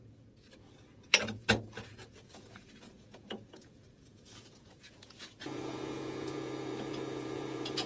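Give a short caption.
A few sharp metal clicks as a steel flat bar and a magnetic welding square are set on a steel plate.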